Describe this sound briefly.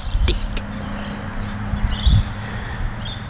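Birds chirping in repeated short, high calls, over a low rumble.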